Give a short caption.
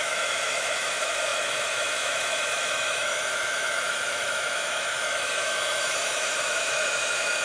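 Handheld craft heat gun blowing at full power, used to melt embossing powder: a loud, steady rush of air with a high motor whine. It cuts in abruptly as it is switched on.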